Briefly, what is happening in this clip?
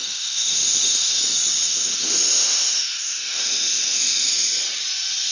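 Zip line trolley pulleys running along a steel cable at speed: a steady high hiss with a faint whine that slowly falls in pitch.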